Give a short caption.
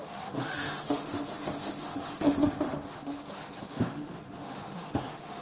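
A board eraser rubbing across a whiteboard in irregular back-and-forth strokes, wiping off marker writing.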